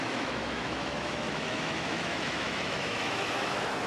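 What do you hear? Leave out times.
Diesel engine of a JCB JS220 tracked hydraulic excavator running steadily under load as the machine works, with a hydraulic whine that comes and goes and a few metallic clanks.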